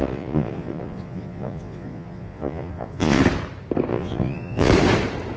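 Aerial firework shells bursting overhead: two sharp bangs about a second and a half apart, the first a little over two and a half seconds in, each trailing off in an echo, with faint crackling between.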